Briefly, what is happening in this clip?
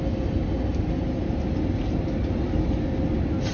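Steady cabin rumble of an Airbus A320neo with CFM LEAP-1A engines, heard from a front window seat: engine and airflow noise at an even level with a faint steady hum.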